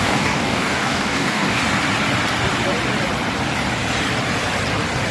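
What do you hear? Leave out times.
Steady hiss of a wet city street with road traffic.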